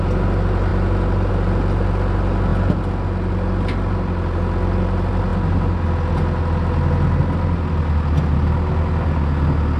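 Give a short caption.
John Deere 310SE backhoe's diesel engine working under load as it pushes dirt with its front loader bucket, the engine speed rising and falling several times, with a few sharp knocks.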